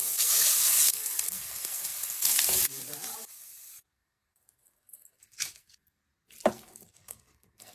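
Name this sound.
frying food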